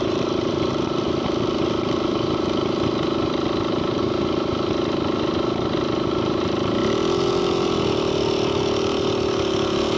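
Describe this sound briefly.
Off-road vehicle engine running at low speed on a slow trail ride.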